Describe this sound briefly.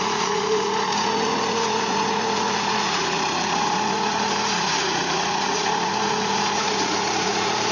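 Truck-mounted leaf vacuum loader running steadily, its engine and impeller fan giving a constant hum with a slightly wavering whine over the rushing hiss of air and leaves drawn through the large suction hose.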